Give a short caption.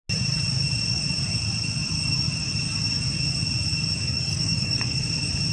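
Steady outdoor background noise.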